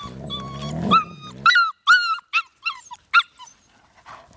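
A puppy squealing and yelping in a quick string of short high cries during rough play with an adult dog, over a low growl in the first half.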